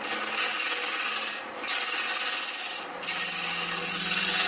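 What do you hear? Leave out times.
A spinning ash blank on a wood lathe being cut with a hand-held turning tool: a steady hiss of shavings peeling off.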